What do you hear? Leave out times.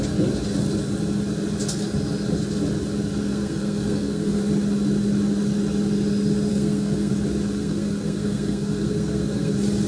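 Cabin sound of an NSB Class 74 electric multiple unit running along the line: a steady rumble and hum with a constant low tone, broken by a few brief high-pitched clicks.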